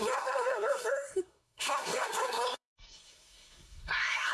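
A dog vocalizing in two long, wavering bouts, then, after a short break, a louder rising-and-falling cry near the end.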